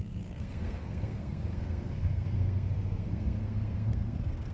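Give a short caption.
Road traffic.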